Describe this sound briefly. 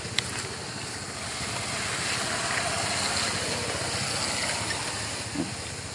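Steady outdoor background noise with a low rumble.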